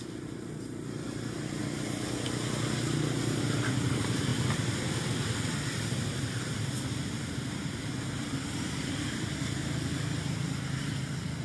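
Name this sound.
engine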